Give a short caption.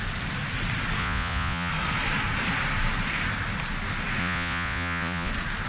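Steady rain falling, a soft even hiss.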